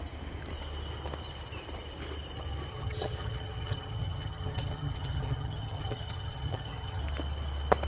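Insects droning steadily at two high pitches, one of them with a fast pulsing buzz, under footsteps on a gravel and stone trail. There is a single sharp click about seven and a half seconds in.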